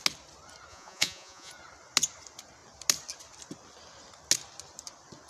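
Kizlyar Supreme Shark knife, a large PGK-steel blade, chopping into a thin wooden branch: sharp, separate chops about once a second, with fainter ticks between.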